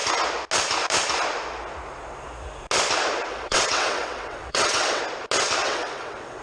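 Seven pistol shots: three in quick succession, then two, then two more, each sharp crack trailing off in a long echo.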